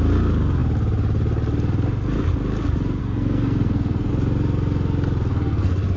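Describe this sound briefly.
Motorcycle engine running steadily at low speed while the bike rides over a rough cobbled stone trail, with scattered knocks and rattles from the bumps.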